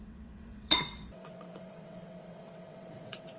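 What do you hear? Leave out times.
Metal spoon clinking against a glass bowl while scooping kinako over rice balls: irregular single clinks.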